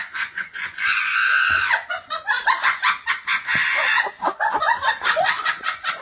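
Hearty human laughter in quick repeated bursts, rising into longer high-pitched shrieks of laughter about a second in and again near four seconds.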